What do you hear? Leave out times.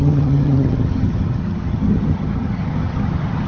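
Street traffic.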